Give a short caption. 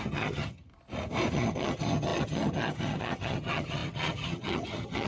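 Hand saw cutting through a 12 mm plywood sheet with quick, rhythmic back-and-forth strokes.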